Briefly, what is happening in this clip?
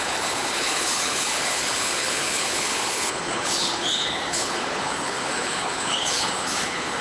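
Car assembly-line factory noise.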